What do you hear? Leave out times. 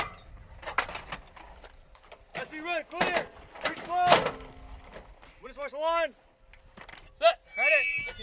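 Metal clanks and knocks from an M777 155 mm towed howitzer being worked by its crew, among repeated shouted gun-crew commands.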